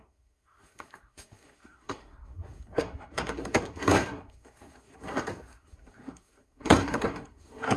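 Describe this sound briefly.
Irregular knocks, thunks and rattles of a Honda ATV's plastic body parts and fittings being handled and worked loose during disassembly.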